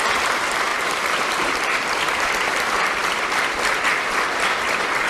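Audience applauding steadily: a dense, even clapping of many hands.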